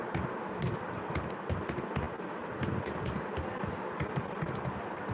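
Typing on a computer keyboard: a run of fairly faint, irregular key clicks.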